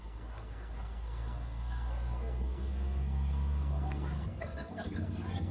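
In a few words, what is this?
vehicle engine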